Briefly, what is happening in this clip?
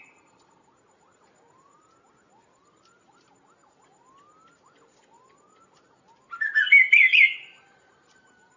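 Chestnut-capped babbler (kaso-kaso) singing.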